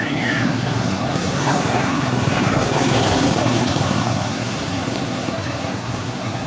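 A motor vehicle's engine rumbling, swelling to a peak about three seconds in and then fading as it passes. There is a short rising-and-falling chirp near the start.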